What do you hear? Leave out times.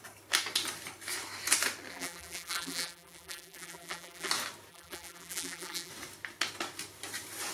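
Sheets of origami paper crinkling and rustling under the fingers as folded modules are handled and their tabs pushed into pockets, with many short crisp crackles at irregular intervals.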